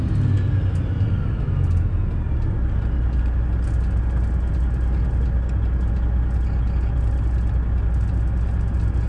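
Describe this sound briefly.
Diesel engine of a Freightliner Classic XL semi truck running steadily on the road.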